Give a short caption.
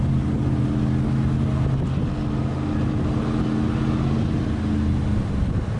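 BNSF diesel locomotives approach with a steady low engine rumble and sound their multi-chime air horn.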